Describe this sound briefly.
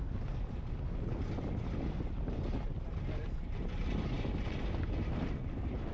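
Steady engine and tyre noise from a vehicle driving slowly on a dirt road, with wind buffeting the microphone.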